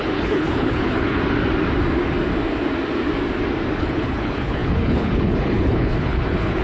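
Four Rolls-Royce Trent 970 turbofans of an Airbus A380-841 at takeoff thrust: a steady, deep jet roar that grows a little louder about four and a half seconds in.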